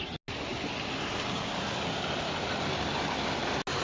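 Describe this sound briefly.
Caged parakeets chirping over a steady rush of water.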